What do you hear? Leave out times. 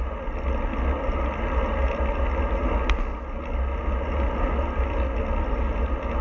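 Steady vehicle travel noise: a heavy low rumble with a constant rushing haze over it, and a few faint clicks.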